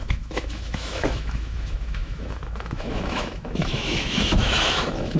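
Hands handling a photo album and then pulling ring binders on a wooden bookshelf: a few sharp knocks and clicks with scraping and rustling, loudest in the second half as the binders are moved.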